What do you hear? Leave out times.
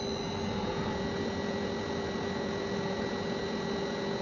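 Metal lathe running with its three-jaw chuck spinning.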